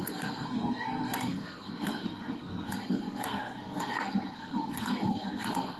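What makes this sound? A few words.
computer mouse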